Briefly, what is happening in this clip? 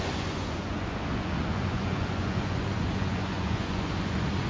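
Steady rushing of the Río Dobra, a fast mountain river.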